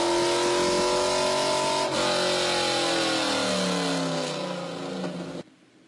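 1999 Chevrolet Camaro Z28's 5.7-litre LS1 V8 pulling at full throttle on a chassis dyno, its note climbing steadily in pitch. About two seconds in the throttle is lifted and the revs fall away as the rollers spin down. The sound cuts off suddenly near the end.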